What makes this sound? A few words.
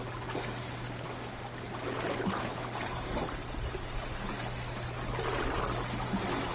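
sea waves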